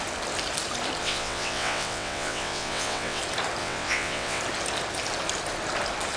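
Steady rain falling: an even hiss with a few scattered drop ticks.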